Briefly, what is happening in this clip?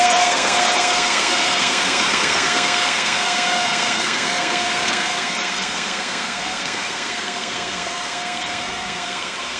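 Passenger train hauled by an electric locomotive pulling away.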